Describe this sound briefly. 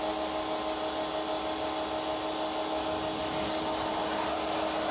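Electric pressure washer's motor and pump running with the water jet hissing.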